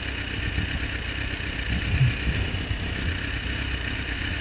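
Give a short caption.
Suzuki GSX-R750 inline-four motorcycle engine idling at a stop.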